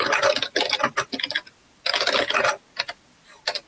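Typing on a computer keyboard: two quick flurries of keystrokes, then a couple of single key clicks near the end.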